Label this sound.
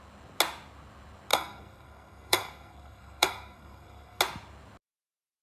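ticking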